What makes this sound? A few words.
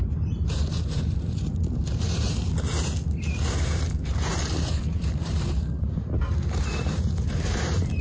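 gravel mulch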